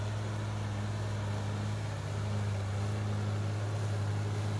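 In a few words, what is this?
tractor engine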